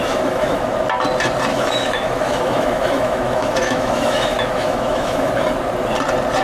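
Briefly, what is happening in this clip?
Spoon stirring and scraping mutton with fried-onion masala as it cooks in a large pot, with frequent small clinks of metal on metal over a steady sizzle.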